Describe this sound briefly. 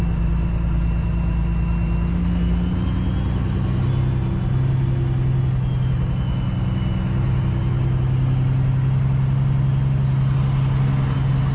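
Cummins ISX diesel engine of a Kenworth W900L heard from inside the cab as the truck drives off.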